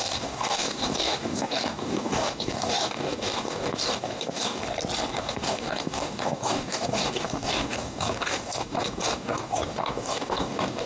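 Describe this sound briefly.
Crunching and chewing of a sugar-coated filled churro close to the microphone: many crisp crackles as the fried crust is bitten and chewed.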